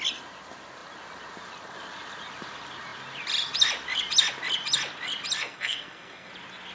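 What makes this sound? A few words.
birds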